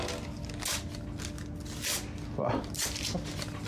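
Paper being grabbed and handled: three short, sharp rustles, about one a second.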